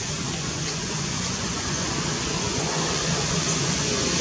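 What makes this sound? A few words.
background hum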